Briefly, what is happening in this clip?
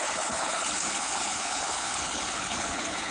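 A faint steady buzz of insects.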